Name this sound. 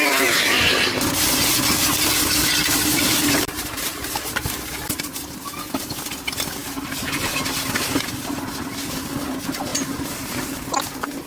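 brush cutter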